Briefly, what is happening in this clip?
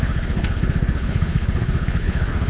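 Motor scooter engine idling close by with a rapid, even putter.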